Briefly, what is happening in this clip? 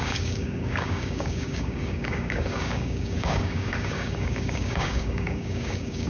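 Hands kneading a raw ground-meat, rice and mushroom mixture in a plastic bowl: faint, soft squishing.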